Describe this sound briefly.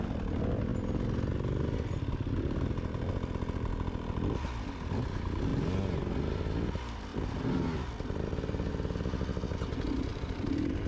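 Motorcycle engine being ridden, its pitch rising and falling again and again as the throttle is opened and closed in short surges.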